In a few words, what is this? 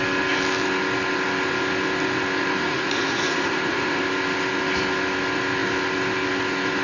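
paper leaflet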